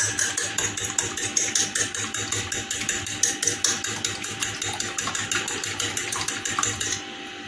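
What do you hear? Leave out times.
A fork beating a raw egg on a ceramic plate.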